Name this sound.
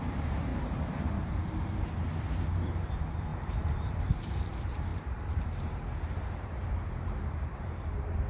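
outdoor ambience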